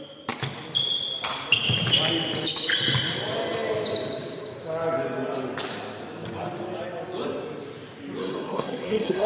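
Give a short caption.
Woven sepak takraw ball being kicked and bouncing on the hard sports-hall floor, a scatter of sharp knocks, with players' voices calling out, all echoing in the large hall.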